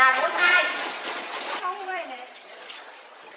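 Voices speaking briefly twice in the first half, then quieter water sloshing and trickling around a hand-rowed boat.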